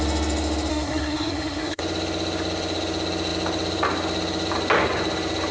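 Two short knocks of a wooden stair board being set against a concrete step, about three and a half and four and a half seconds in, over a steady background hum.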